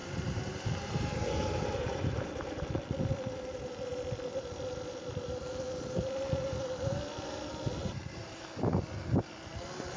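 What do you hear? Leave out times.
Electric dirt bike riding hard: the motor's whine rises and falls with the throttle over a rough low rumble.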